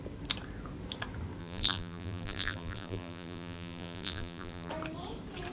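A person chewing and biting a crunchy snack: faint, irregular crunches and mouth clicks, one louder crunch a little under two seconds in.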